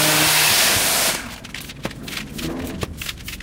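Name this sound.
orbital sander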